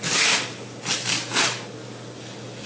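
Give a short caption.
Strips of duct tape being peeled up off a tabletop and flipped over by hand.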